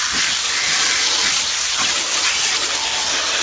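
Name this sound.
pressure washer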